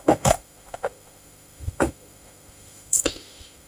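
Plastic DVD case being handled and stood on a shelf: a few faint, separate clicks and taps, with a brighter double click about three seconds in.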